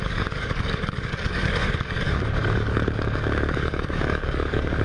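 Car tyre rolling at highway speed onto grooved centreline rumble strips. Steady road and tyre noise turns, about two seconds in, into a loud low drone from the strips: the warning that the car is leaving its lane.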